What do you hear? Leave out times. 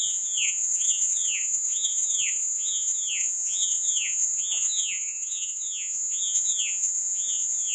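Tropical forest ambience.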